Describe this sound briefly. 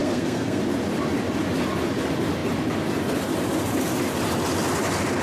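Open-top freight hopper cars rolling past: a steady rumble of steel wheels on rail, with rapid clickety-clack as the wheels cross the rail joints.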